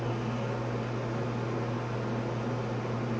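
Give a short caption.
Bathroom exhaust fan running with a steady, even hum.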